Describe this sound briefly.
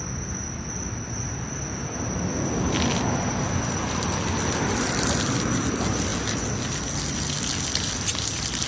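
A steady high insect trill.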